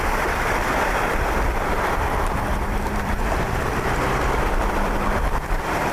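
Pickup trucks driving through deep, slushy floodwater, their tyres throwing up water in a steady rushing splash, with wind buffeting the microphone. A steady engine hum comes in about two and a half seconds in.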